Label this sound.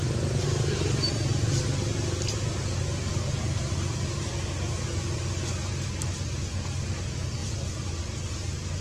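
motor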